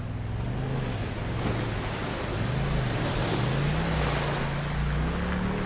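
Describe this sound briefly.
Four-wheel-drive engine driving over an off-road track, heavily buffeted by wind noise on the microphone. After a cut, an engine labours up a hill, its pitch rising and falling several times as the throttle is worked.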